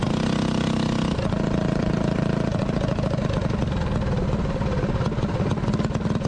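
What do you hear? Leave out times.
Mini bike's small engine running as the bike is ridden, its pitch rising and falling with the throttle.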